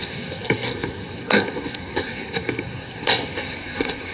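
Two sharp plastic clicks, about two seconds apart, as the snap latches of a hard-shell drill carrying case are flipped open, with a few softer handling taps in between.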